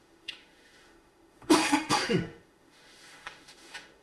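A man coughing twice in quick succession, loudly, about two seconds in.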